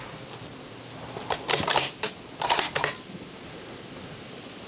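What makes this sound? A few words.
rifle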